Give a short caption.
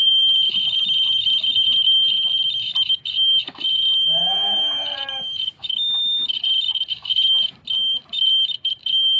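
3–24 V DC buzzer on a homemade SW-420 vibration-sensor alarm sounding a steady high-pitched tone.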